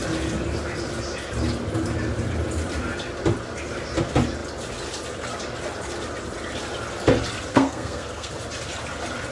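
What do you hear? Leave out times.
Thick tomato sauce simmering in a pan on a gas stove.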